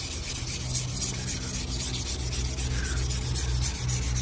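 600-grit sandpaper rubbed by hand over the bare aluminium of an alloy wheel's polished barrel, a scratchy hiss in quick, even back-and-forth strokes, several a second, over a steady low hum. It is the coarse first pass that takes off the weathered, dulled surface to bring the shine back.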